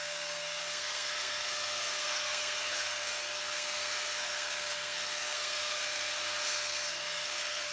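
Angle grinder running with a steady whine while the ends of 8 mm metal linear rails are held against the spinning disc to bevel them, giving a continuous grinding hiss that swells now and then as the rods bite harder.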